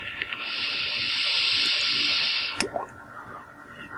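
A few small clicks, then a faint steady hiss lasting about two seconds as someone takes a puff on an Innokin iClear 30 clearomizer fitted to an iTaste VTR e-cigarette mod, ending in a sharp click.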